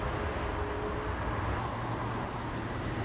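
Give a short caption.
Boeing 747-400 jet airliner taxiing on low engine power: a steady, loud rumble and hiss from its four jet engines.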